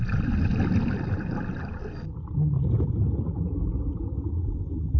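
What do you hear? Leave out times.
Underwater sound of a scuba dive in a flooded cave: low rumbling water noise with the diver's breathing and bubbling.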